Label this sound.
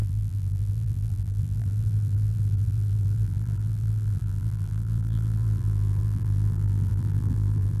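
ATV engine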